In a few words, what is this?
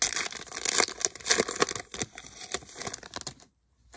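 card pack wrapper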